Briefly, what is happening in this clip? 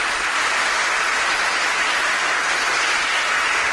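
The last sound of the choir's final chord fading.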